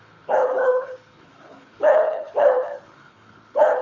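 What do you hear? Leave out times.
A dog barking in a kennel: about seven loud barks, several in quick pairs, with short pauses between.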